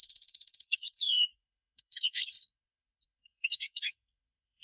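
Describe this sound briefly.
European goldfinch singing.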